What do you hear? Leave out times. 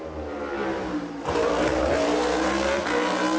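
Racing motorcycle engine at high revs, approaching from out of sight.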